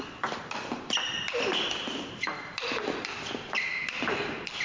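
Table tennis rally: the ball clicks sharply off rackets and table several times a second. Over it come high, drawn-out squeaks of players' shoes on the court floor.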